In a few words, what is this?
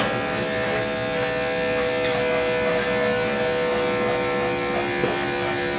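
hair clippers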